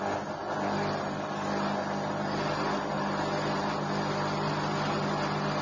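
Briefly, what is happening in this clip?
LG Intellowasher front-loading washing machine running with a steady hum.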